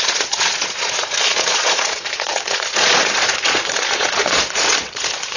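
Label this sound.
plastic packaging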